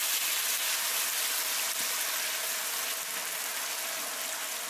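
Diced raw potatoes sizzling in hot canola oil in a skillet: a loud, steady frying hiss that eases slowly as they settle in the oil.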